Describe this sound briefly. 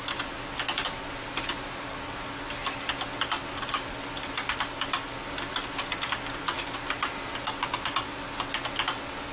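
Computer keyboard typing a short line of text: quiet, irregular keystrokes in quick runs with brief pauses between words.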